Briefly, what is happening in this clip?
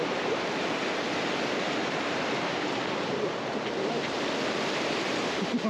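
Waterfall rushing steadily.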